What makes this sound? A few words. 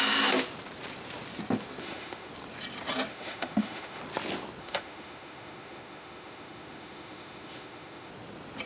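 drill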